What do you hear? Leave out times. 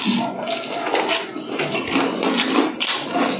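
Close-miked eating of fried chicken and noodles: irregular wet chewing and mouth sounds with many small clicks of forks on plates, plus a few brief hums.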